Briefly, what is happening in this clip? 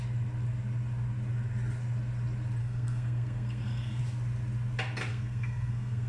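Plastic spatula stirring vegetables in a nonstick frying pan, with scattered knocks and scrapes against the pan.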